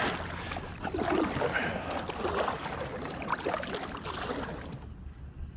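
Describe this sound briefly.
Double-bladed kayak paddle strokes: the blades dipping into the water and splashing on alternate sides, with water dripping and an occasional knock of the paddle.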